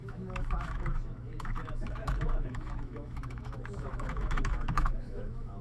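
Typing on a computer keyboard: a run of irregular keystrokes that stops about five seconds in, over a steady low hum.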